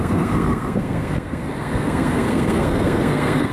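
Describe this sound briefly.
BMW G 310 GS single-cylinder engine running under way, with wind noise over the helmet microphone.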